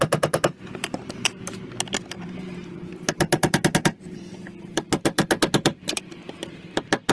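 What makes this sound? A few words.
screwdriver tapping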